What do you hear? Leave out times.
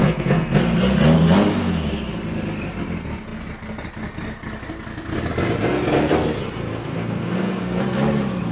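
Mitsubishi Lancer Evolution 8's turbocharged 4G63 four-cylinder engine running through a loud exhaust as the car rolls out of the garage.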